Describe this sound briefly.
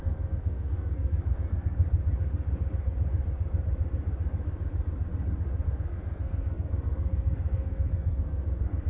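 A standing Amtrak Superliner passenger train idling: a steady low rumble with a faint hum over it.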